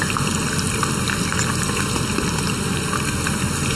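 Hollowed-out zucchini deep-frying in hot vegetable oil in a pot: a steady sizzle with a few sharper pops.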